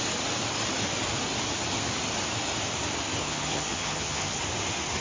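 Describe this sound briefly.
Water of a narrow mountain waterfall pouring down a rock face and splashing, a steady rushing noise.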